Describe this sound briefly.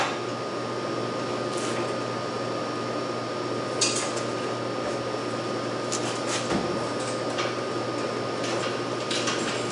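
Hand tools and metal parts clinking and knocking now and then while someone works in a car's engine bay, a handful of sharp clicks spread irregularly over a steady droning hum.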